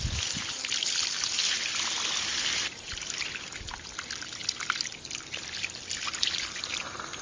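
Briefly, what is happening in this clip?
Water from a garden hose spraying into a clogged oil cooler's coolant passage under pressure to flush it out, splashing and trickling onto gravel.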